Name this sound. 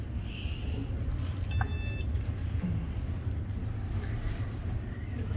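card terminal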